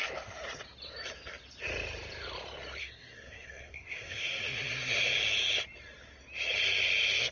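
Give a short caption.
A man voicing 'light language'.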